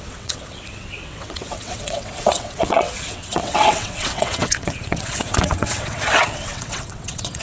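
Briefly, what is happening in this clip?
Hands rubbing chopped shallot, garlic and chili seasoning into whole fish in a metal basin: irregular wet squishing and rubbing, with scattered clicks and taps.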